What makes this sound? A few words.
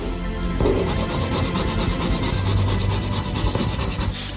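coloured pencil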